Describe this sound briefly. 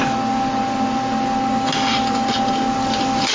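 Magnetic welding squares and a spring clamp pulled off a freshly welded steel part and set down on a steel welding table: a few sharp metal clanks.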